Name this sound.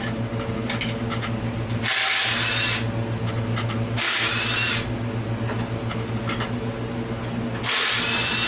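power tool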